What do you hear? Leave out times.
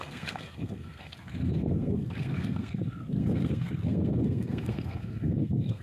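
Feet and legs wading through shallow lake water, sloshing and swishing.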